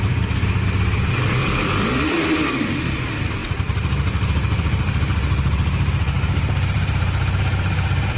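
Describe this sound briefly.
KTM RC 390's single-cylinder engine idling steadily after a fresh start, heard from its new exhaust.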